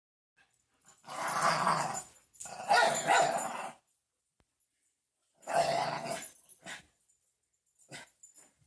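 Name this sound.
dog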